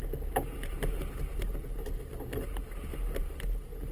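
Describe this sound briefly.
Steady wind buffeting a GoPro camera on a boat in a 10–15 knot breeze, with choppy water slapping the hull and small knocks now and then.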